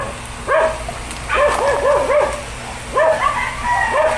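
A dog barking in quick runs of short barks: a few at the start, a single bark, then a run of four, then two more, stopping about a second before the end.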